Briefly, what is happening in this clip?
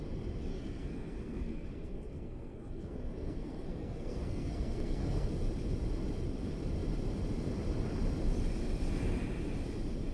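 Wind buffeting the action camera's microphone during a tandem paraglider flight: a loud, steady low rushing.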